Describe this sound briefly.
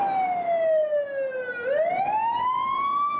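Fire apparatus sirens in a run of separate clips. A held tone comes first.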